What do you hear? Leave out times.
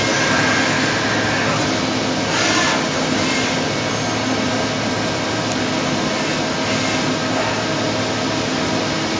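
FANUC RoboDrill Q-T10C vertical machining center running a machining cycle behind its closed door: a steady mechanical hum with several held tones. Several short bursts of hissing noise and a higher tone that comes and goes briefly break in at intervals.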